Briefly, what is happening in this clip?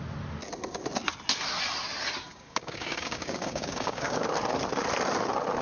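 Skateboard wheels rolling over hard, rough pavement.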